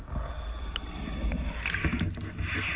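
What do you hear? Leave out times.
Water sloshing and splashing as a GoPro camera is pulled up through the water and out of it, after a muffled low rumble underwater.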